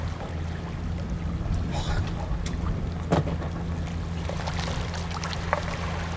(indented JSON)
{
  "title": "菓葉村, Huxi Township - Small fishing port",
  "date": "2014-10-21 12:25:00",
  "description": "Small fishing port, In the dock, Tide\nZoom H2n MS+XY",
  "latitude": "23.58",
  "longitude": "119.68",
  "altitude": "4",
  "timezone": "Asia/Taipei"
}